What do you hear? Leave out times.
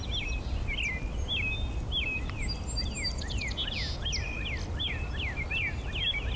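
Several songbirds singing at once in a spring morning chorus, with quick runs of short falling notes and repeated chirps overlapping all the way through. A steady low rumble lies underneath.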